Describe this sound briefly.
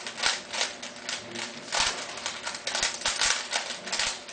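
3x3 Rubik's cube being turned fast: quick plastic clicking and clattering of the layers, in runs of turns with short pauses between.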